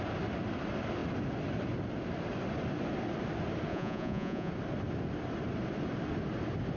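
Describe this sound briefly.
Heavy ocean surf breaking against dark volcanic rocks and washing through the shallows in a continuous loud rush, with wind buffeting the microphone.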